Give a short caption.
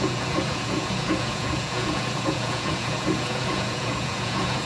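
Flashforge Dreamer 3D printer printing: its stepper motors whine in shifting pitches as the print head moves back and forth, over a steady low hum.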